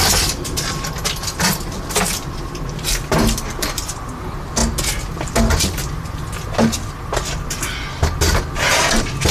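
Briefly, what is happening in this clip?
Irregular light clicks and knocks, over a dozen of them.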